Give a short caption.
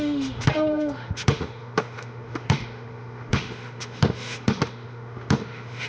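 Spalding basketball dribbled on pavement.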